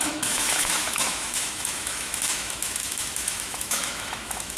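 Electric arc welding: a steady crackling hiss dense with sharp pops, starting and cutting off abruptly, as a column is tacked to its steel base plate.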